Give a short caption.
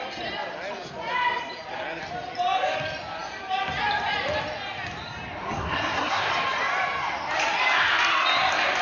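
A basketball bouncing on a hardwood gym floor, with crowd chatter and shouting filling a large school gymnasium.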